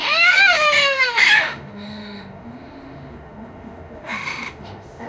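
Parrot calling loudly: high-pitched, wavering cries for about two seconds, then a pause and shorter harsh squawks near the end.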